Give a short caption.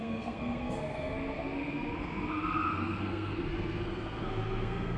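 Seoul Subway Line 9 electric train heard from inside the passenger car as it accelerates: the traction motors whine in several rising tones over the steady rumble of wheels on the rails.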